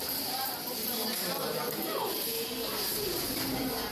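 Schoolchildren's voices chattering and overlapping, with no clear words, and a few light knocks now and then.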